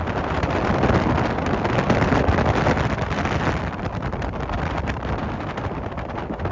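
Strong wind buffeting the microphone: a loud, rough, unbroken rush that covers all other sound.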